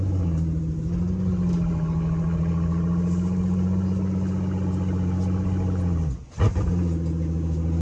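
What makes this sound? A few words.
car engine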